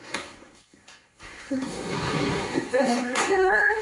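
Hands clapping quickly for a couple of seconds, starting about one and a half seconds in, with one sharp clap near the end. A woman's voice rises in a short, high, pitched cheer or laugh at the end.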